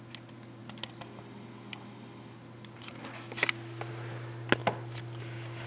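Handling noise: a scatter of light clicks and knocks as a sealed hockey card box and the camera are moved about. The knocks grow louder in the second half, over a steady low electrical hum.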